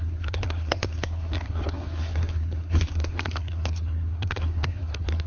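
Close-up chewing and biting on a chicken sandwich, a run of short wet clicks and smacks, over the steady low hum of a car's running engine.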